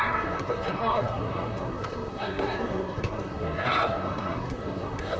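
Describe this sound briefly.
Players' voices calling out across an indoor soccer pitch in a large air-supported dome, with a few sharp knocks of the ball being kicked, about three, over a steady low background noise.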